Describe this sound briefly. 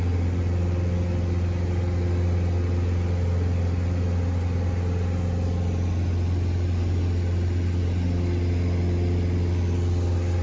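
Piper Arrow's piston engine and propeller at takeoff power, heard from inside the cabin: a loud, steady drone over a strong low hum, through the takeoff roll and the climb-out.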